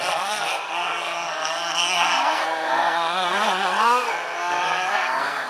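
Small two-stroke petrol engines of 1/5-scale HPI Baja RC buggies racing. Several engines overlap, their revs rising and falling rapidly as the buggies accelerate and back off.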